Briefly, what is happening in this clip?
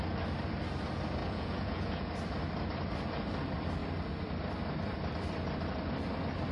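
Steady, loud mechanical rumble.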